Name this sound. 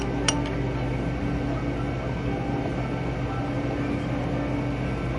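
machine hum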